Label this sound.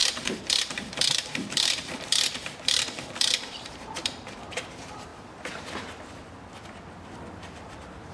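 ratchet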